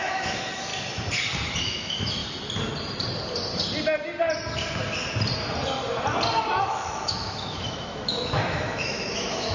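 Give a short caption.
A basketball being dribbled and bounced on a hardwood court, with players' voices calling out, in a large indoor sports hall.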